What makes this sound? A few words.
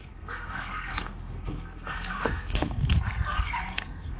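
chicken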